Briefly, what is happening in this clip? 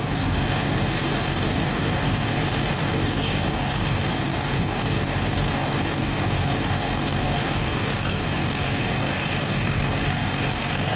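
Farm tractor engine idling steadily, heard up close beside the engine bay, with a few faint metal clicks from the loader mount.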